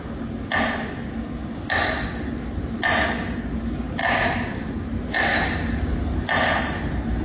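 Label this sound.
metronome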